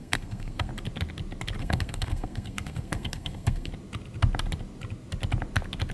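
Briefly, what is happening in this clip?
Continuous fast typing on a Monsgeek M1W aluminium mechanical keyboard with Outemu Lime/Lemon silent tactile switches: a dense, unbroken stream of muted keystrokes.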